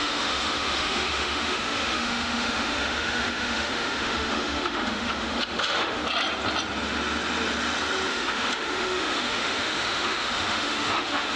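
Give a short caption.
Hydraulic excavators' diesel engines running steadily under load while digging soil, with a few sharp knocks and scrapes of the bucket against earth now and then.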